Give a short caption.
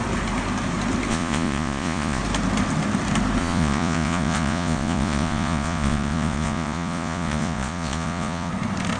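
Model railway train running along the layout's track: a steady rumble with many small clicks from the wheels.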